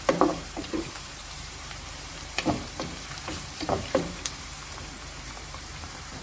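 Chopped onions and green peppers sizzling in oil in a nonstick pot, stirred with a wooden spoon. Three short bouts of the spoon scraping and knocking against the pan come in the first four seconds, and after that only the sizzle remains.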